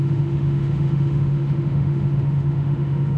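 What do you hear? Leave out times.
Jet airliner's engines idling, heard from inside the cabin over the wing as a steady low hum with fainter steady tones above it, while the plane waits for takeoff.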